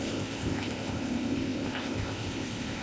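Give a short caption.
Kobelco SK210HD hydraulic excavator digging soil and gravel: its diesel engine runs steadily under load.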